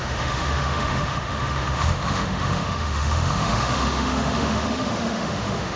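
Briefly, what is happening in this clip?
Cummins L10 10-litre inline-six turbo diesel of a Ford L9000 dump truck running at idle, revved up and let back down several times, with a steady whine over the engine note.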